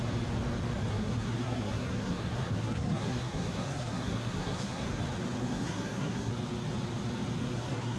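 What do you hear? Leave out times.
Steady low mechanical hum with an even hiss, like a ventilation fan running, with a few faint light ticks.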